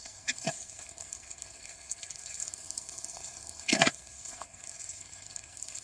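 Raw chicken pieces being rinsed under a garden hose in a clay bowl: faint water and a few short splashes and handling sounds, the loudest about three and a half seconds in.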